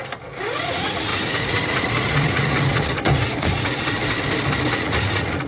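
Briggs & Stratton Vanguard 23 HP V-twin turned over on its electric starter with the spark plugs out for a compression test, the starter fed by shorting across the faulty solenoid. A sharp snap as the contact is made, then steady cranking with an even low pulsing and a rising whine as it spins up, for a bit under six seconds before it stops.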